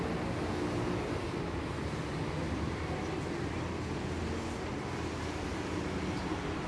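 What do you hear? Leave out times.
Busy city road traffic heard from above.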